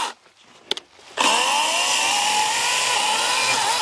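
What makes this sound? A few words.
chainsaw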